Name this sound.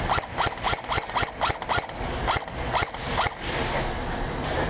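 airsoft gun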